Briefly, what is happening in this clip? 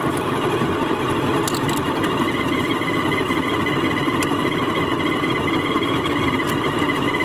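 The electric drivetrain of an HG P408 1/10 scale RC Humvee, a 550-size brushed motor driving a two-speed gearbox and portal axles, whirs steadily as the truck drives over rough ground, heard from inside its hard plastic cab. A few sharp clicks and knocks come through along the way.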